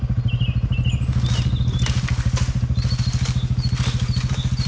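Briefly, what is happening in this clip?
Dirt bike engine running steadily at low revs.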